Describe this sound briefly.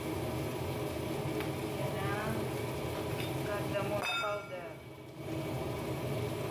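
Food frying in a pan on a gas stove while being stirred, with scattered taps and scrapes of the utensil against the pan over a steady sizzle.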